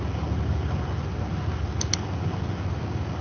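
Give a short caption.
Computer mouse clicks.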